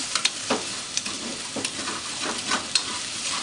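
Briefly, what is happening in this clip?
Potato chunks and sliced onions sizzling in a frying pan, stirred with a wooden spatula. A steady sizzle runs throughout, with frequent clicks and scrapes of the spatula against the pan.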